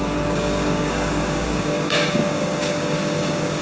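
Steady low background hum, like a fan or appliance, with a deeper rumble that stops about halfway through. A single light click just after it stops, and a fainter one a second later.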